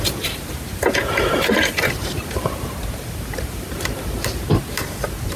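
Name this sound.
handling noise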